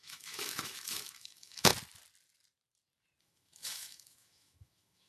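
Handling noises: a rustle, then a single sharp click about one and a half seconds in, and another short rustle about three and a half seconds in.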